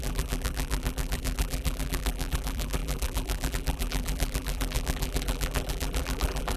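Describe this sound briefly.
Sound output of a ZX Spectrum 256-byte intro.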